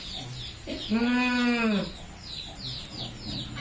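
A single drawn-out call about a second long, starting about a second in, its pitch rising then falling, with faint high chirps repeating throughout.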